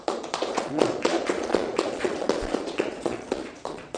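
Small audience applauding, many separate hand claps that die away near the end.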